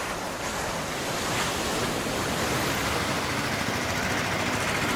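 Sea surf washing as a steady rushing noise that grows gradually louder.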